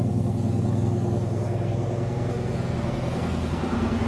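Ford Gen 3 Coyote 5.0 L V8 running steadily through stainless dual exhaust pipes. The note changes about three seconds in as the truck pulls away.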